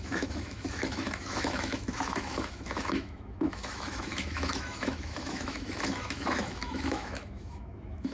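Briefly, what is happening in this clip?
Water pouring from a plastic jug into a plastic bucket of thick liquid-soap mixture as a wooden stick stirs it.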